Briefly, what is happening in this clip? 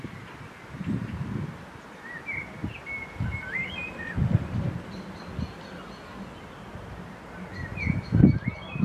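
Songbirds chirping and twittering, with short calls and a quick trill scattered throughout. Under them run irregular low rumbling thuds.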